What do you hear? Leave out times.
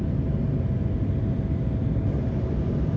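Cabin noise of an Embraer E175 during takeoff and initial climb. Its GE CF34-8E turbofans at high thrust give a steady, deep rumble with a faint steady tone above it, heard from inside the cabin beside the wing.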